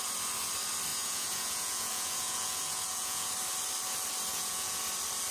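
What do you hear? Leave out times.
Automatic wood-turning lathe running, its cutter shaving a spinning olive wood blank into a pestle: a steady machine whine mixed with the hiss of wood being cut.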